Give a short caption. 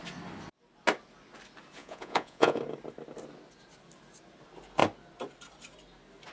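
Plastic battery-pack housing parts being scrubbed by hand in soapy water in a stainless steel tray: a rasping scrub in long stretches with short pauses.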